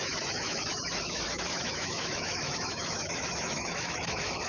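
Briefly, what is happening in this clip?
Loud, steady rushing noise with a low engine hum beneath it.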